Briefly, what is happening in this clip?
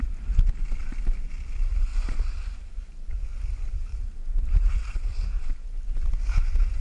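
Wind rushing over a GoPro's microphone at skiing speed, a steady low rumble. Over it.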